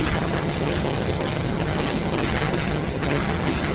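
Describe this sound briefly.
A KiwiRail freight train's wagons rolling past close by: a loud, steady running noise with repeated clacks of the wheels over rail joints.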